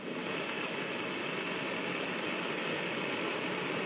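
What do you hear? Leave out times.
Small test rocket motor with an acrylic fuel block firing.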